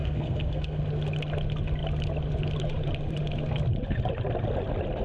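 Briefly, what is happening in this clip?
Underwater sound picked up through a camera housing.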